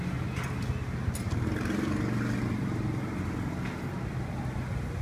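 Street traffic engines running and passing, a steady low hum with slowly shifting engine tones. A few light clicks of a utensil against a ceramic bowl sound over it.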